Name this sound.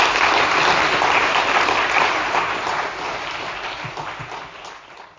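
audience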